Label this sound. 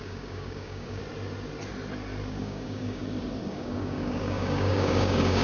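go-kart engine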